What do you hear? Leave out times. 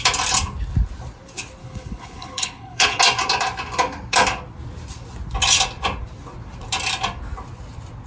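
Hand socket ratchet clicking in quick runs as hitch bolts are wound in and tightened, the pawl ticking on each back-stroke.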